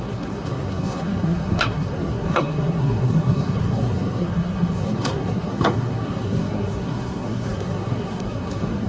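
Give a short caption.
Metal clinks and knocks as a clutch disc and pressure plate are handled and set against the flywheel, over a steady low hum.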